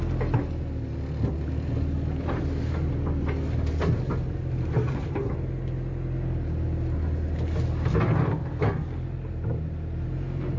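Kato crawler excavator's diesel engine running steadily, with scattered short knocks and clanks from the machine at work, several together about eight seconds in.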